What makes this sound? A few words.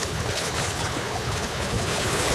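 water splashing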